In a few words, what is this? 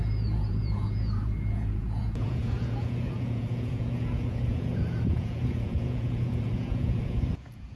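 outdoor ambience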